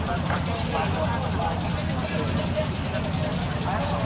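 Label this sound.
truck engine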